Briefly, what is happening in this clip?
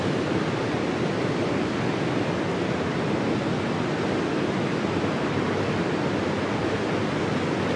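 Steady rush of water churning and foaming below a dam spillway, an even, unbroken noise.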